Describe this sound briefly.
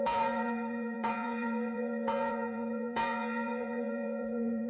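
Baroque bronze church bell tuned to b′, swinging and ringing.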